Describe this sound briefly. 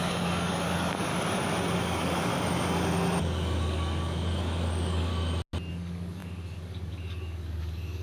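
Heavy diesel engines of an HBM motor grader and a dump truck running with a steady low drone.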